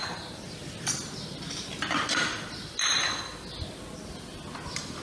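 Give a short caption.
Porcelain teacups and saucers clinking as they are handled and set down on the table: a string of short sharp clinks.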